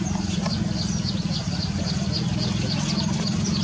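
Outdoor background sound: a steady low hum with many short, high-pitched chirps repeating over it.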